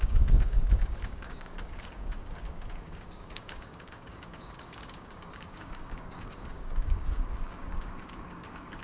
Latvia, Ventspils, at Livonian Order Castle
poles of the flags in wind